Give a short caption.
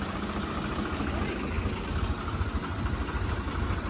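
Diesel tractor engine running at low revs with an even, low pulsing beat, working a loaded trolley through deep mud.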